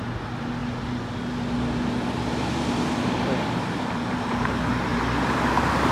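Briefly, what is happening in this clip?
Road traffic.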